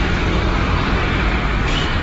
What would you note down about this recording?
Under the big banyan tree, wind and Leaves, Bird, Binaural recordings, Sony PCM D100+ Soundman OKM II